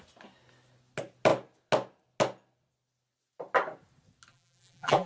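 Hammer knocking on the rusted electric motor housing of a Warn 2500 ATV winch, to break the end cap loose. There are four sharp strikes in quick succession, then a pause and two more.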